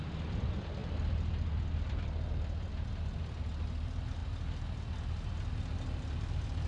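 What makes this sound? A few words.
truck engine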